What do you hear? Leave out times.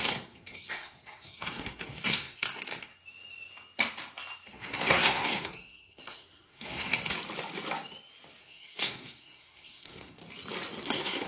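Small toy cars clattering against one another as they are handled and set in a line, in irregular bursts of rattling.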